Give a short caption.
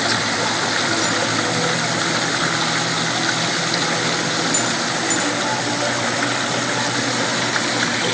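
Steady wash of running water from a swimming pool, with a low steady hum underneath and a few faint clicks.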